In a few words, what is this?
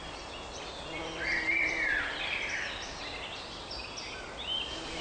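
birds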